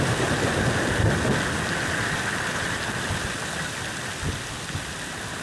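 Heavy rain pouring steadily onto a muddy forest floor and puddles, with a low rumble underneath. It eases a little toward the end.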